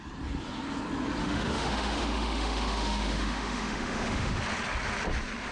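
A vehicle passes on a wet road: its tyre hiss and low rumble swell over a couple of seconds, then fade. A single sharp thump comes near the end.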